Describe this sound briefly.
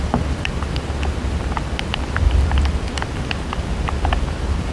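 Scattered raindrops landing close to the microphone.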